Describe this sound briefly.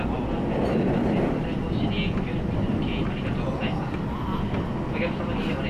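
Running noise of a JR West 225 series 0 subseries electric train under way, heard from inside the car: a steady rumble of wheels on rail and motor noise, with a few louder surges.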